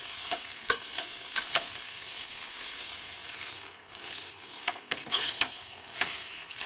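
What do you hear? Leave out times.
Metal spoon stirring and scraping thick, sticky gajar halwa with khoya against a hot pan, with frequent short scrapes and taps of the spoon. A steady sizzle of the mixture frying in ghee runs underneath.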